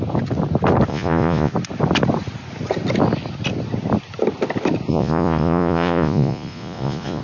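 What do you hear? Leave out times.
Irregular clicks, knocks and rustling from a charging cable being handled and plugged into the Tesla Model 3's charge port at an AC charger.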